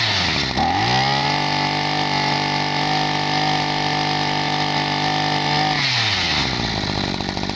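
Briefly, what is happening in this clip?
Maruyama KC20 20cc two-stroke brush-cutter engine running at high throttle.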